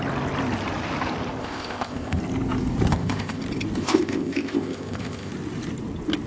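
Water splashing and draining as a homemade plastic-bottle minnow trap is pulled out of shallow water, then a thump about two and a half seconds in and a few light clicks as the plastic bottle is handled on the grass, with wind on the microphone.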